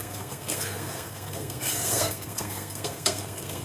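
A long steel ladle stirring thick kootu in an aluminium kadai, with soft scrapes against the pan and a gentle sizzle of the cooking dish; one sharp click about three seconds in, as metal taps metal.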